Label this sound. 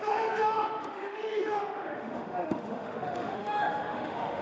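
crowd voices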